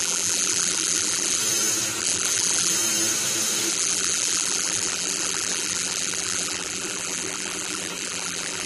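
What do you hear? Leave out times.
Hot air rework station blowing a steady hiss of air with its airflow turned up, heating a BGA chip to reflow its solder balls.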